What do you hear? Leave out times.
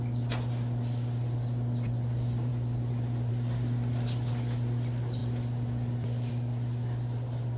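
A steady low hum runs throughout, with scattered short chirps of small birds inside the barn.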